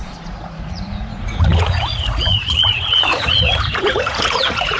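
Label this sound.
kayak paddling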